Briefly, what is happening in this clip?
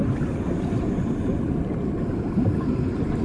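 Bath water heard from below the surface: a steady, muffled low rumble, the way sound reaches ears submerged in a bathtub.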